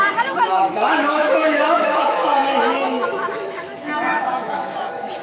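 Speech: men's voices talking.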